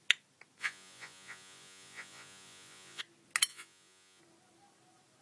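A dozen or so sharp clicks and taps at irregular intervals, with a quick cluster about three and a half seconds in, and a faint steady hum in the second half.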